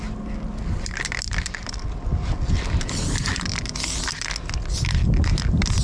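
Footsteps crunching in snow, then an aerosol spray-paint can hissing in short bursts in the second half.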